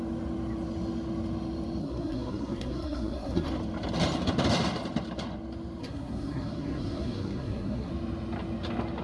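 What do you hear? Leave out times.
JCB backhoe loader's diesel engine running steadily under load while its backhoe bucket digs into a pile of broken stone, with several bursts of rocks clattering and crunching against the steel bucket.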